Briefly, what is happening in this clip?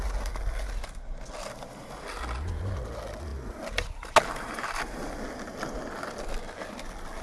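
Skateboard wheels rolling over smooth asphalt.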